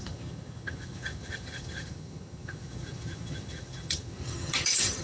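Pencil tip scratching and ticking faintly against the plastic while screw holes are marked through a light base onto a PVC end cap. A short, louder rustle of handling comes near the end.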